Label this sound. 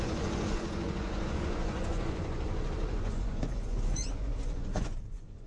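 truck engine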